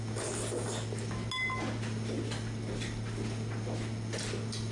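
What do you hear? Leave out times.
A person eating by hand, biting and chewing braised pork on the bone, with scattered wet smacks and clicks from the mouth and hands. A steady low hum runs underneath.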